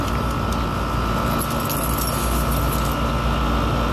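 Steady background hum of a small room, a low rumble with a faint steady whine over it, with a few faint light clicks about a second and a half to two and a half seconds in.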